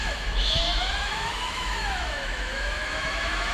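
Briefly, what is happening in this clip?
Electric go-kart motor whining from the driver's seat.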